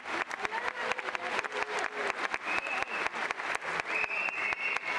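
Audience applauding, the claps dense and irregular, with a few held high calls from the crowd in the second half.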